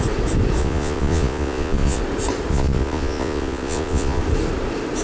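Purple colored pencil shading on paper in quick back-and-forth strokes, a light scratching repeated a few times a second.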